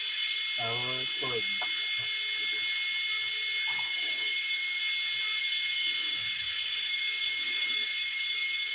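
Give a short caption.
A steady high-pitched hiss with several constant whining tones, unchanging throughout, with faint voices now and then.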